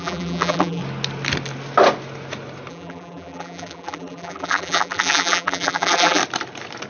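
Plastic wrapping and paper packaging of a trading-card box being handled and torn open, crinkling and rustling, busiest about four to six seconds in.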